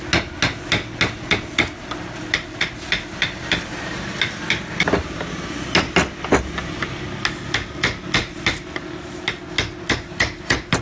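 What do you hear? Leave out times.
Wooden mallet tapping a carving gouge into a wooden panel.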